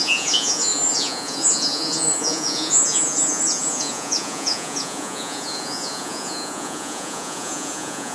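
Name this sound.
songbird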